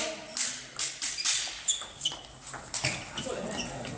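Table tennis ball being hit by bats and bouncing on the table in a fast doubles rally: a run of sharp clicks, about two a second, that stops around three seconds in.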